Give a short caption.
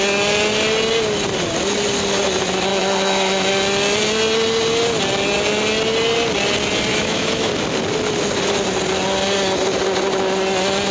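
TM K9C 125 cc two-stroke shifter-kart engine at racing speed. Its note rises as it accelerates and drops sharply several times as the kart shifts gear and slows for corners.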